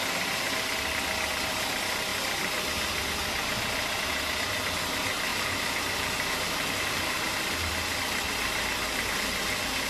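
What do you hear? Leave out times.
Sawmill band saw running steadily, its blade ripping lengthwise through a thick timber plank, over the continuous drone of the machine's engine.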